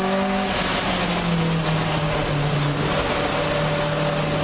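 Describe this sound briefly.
Alfa Romeo 1750 GTV's twin-cam four-cylinder engine heard from inside the cabin at racing speed, revving up in pitch under acceleration and dropping at gear changes and under braking.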